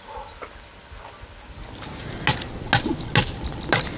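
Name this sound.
knife chopping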